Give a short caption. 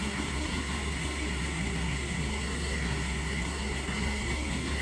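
Triumph Daytona 675 inline-three with a TOR aftermarket exhaust idling steadily.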